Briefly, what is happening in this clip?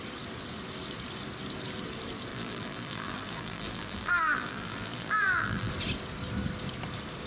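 A crow cawing.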